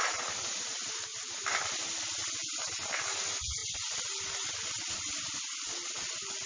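Green peas tipped into a hot steel kadai of frying onion, chilli and capsicum, the pan sizzling steadily on a high gas flame. The sizzle jumps louder about half a second in as the peas go in, with a few light clicks later.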